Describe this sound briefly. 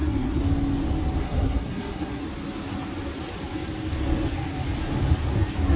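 Ferry running, with a steady low engine hum under a rough, fluctuating rumble of wind on the microphone.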